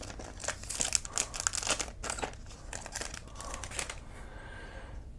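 Clear plastic card sleeve crinkling and rustling as a trading card is handled in it, with irregular crackles that die down about four seconds in.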